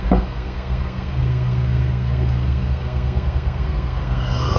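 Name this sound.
glass cup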